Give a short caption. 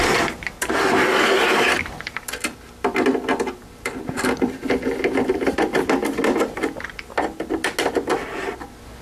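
Irregular clattering, knocking and rustling of objects being handled and moved around on a cluttered workbench, with scattered sharp clicks.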